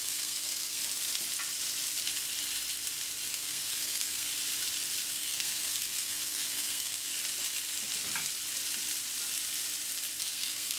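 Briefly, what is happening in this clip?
Sesame-crusted tuna steaks sizzling on a hot plancha, a steady frying hiss. A few light taps and scrapes of metal spatulas on the steel plate come through as the steaks are turned.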